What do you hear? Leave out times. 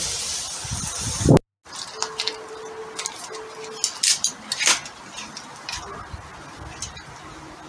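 Pistol crossbow shooting standard aluminium bolts into an LCD TV.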